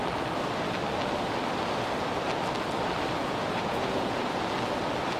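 Steady, even background noise of a gymnasium during a basketball game, with a few faint ticks.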